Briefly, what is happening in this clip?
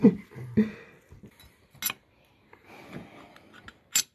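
Steel internal parts of a limited-slip differential being handled and seated in the case.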